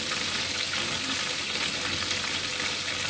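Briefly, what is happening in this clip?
A whole tilapia frying in hot oil in a pan: a steady sizzle with the odd small crackle from the oil.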